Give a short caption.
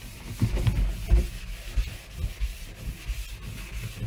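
Spontex scrub sponge scouring a ridged stainless-steel sink drainer wet with foaming cleaner, in repeated back-and-forth rubbing strokes.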